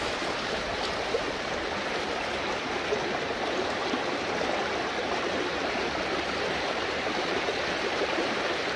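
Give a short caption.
Shallow river rushing and splashing over rocks in small rapids, a steady flowing sound.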